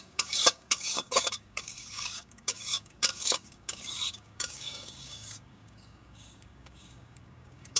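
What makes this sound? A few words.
spoon and pot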